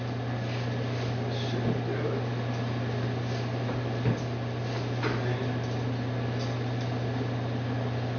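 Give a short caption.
Steady low hum of a window air conditioner.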